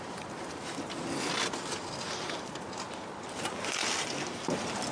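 Rustling and scraping as a wiring loom is pulled by string through a car's chassis rail, with a sharp knock about four and a half seconds in and a few lighter clicks after it.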